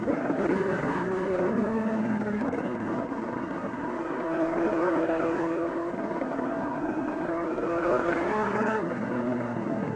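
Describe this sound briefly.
Holden Commodore race car's V8 engine at racing speed, heard from inside the cabin: the pitch climbs under full throttle and drops sharply at each upshift, several times.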